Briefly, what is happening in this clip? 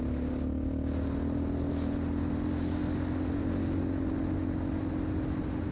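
Yamaha Raptor 700R ATV's single-cylinder four-stroke engine running under way, holding a nearly steady engine speed.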